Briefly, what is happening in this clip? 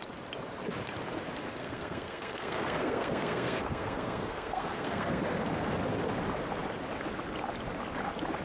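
Water pouring and trickling.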